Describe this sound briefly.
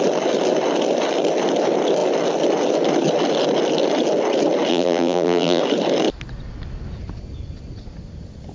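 Hand-cranked coffee mill grinding coffee beans.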